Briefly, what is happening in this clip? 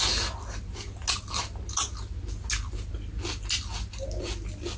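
Close-miked mouth sounds of a person chewing pork and rice: a stream of soft wet smacks and clicks.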